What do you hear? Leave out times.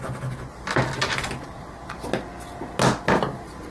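Faber-Castell Gelatos crayon sticks scribbled across a chipboard board.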